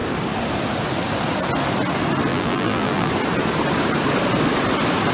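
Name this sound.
river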